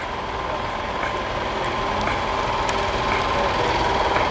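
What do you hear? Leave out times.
An engine idling steadily, a low rumble with a steady hum on top, slowly getting a little louder.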